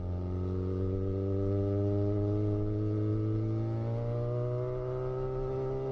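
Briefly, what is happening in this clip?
Kawasaki Ninja ZX-6R inline-four sport bike with an aftermarket exhaust, ridden in traffic.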